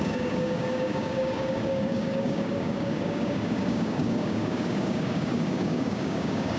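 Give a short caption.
Electric multiple-unit passenger trains in an underground station: traction motors whining down in pitch as one train slows along the platform, over a steady rumble of wheels on rail.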